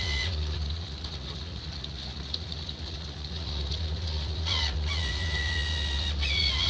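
Hydraulic winch and deck machinery on a salmon purse seiner hauling the fish-filled bunt aboard: a heavy low drone with a high squealing whine over it. The whine breaks off about half a second in and comes back about four and a half seconds in, kinking upward in pitch twice.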